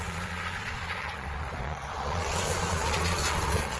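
Cars and a pickup towing a utility trailer driving one after another across a railroad grade crossing, with wind rumbling on the microphone.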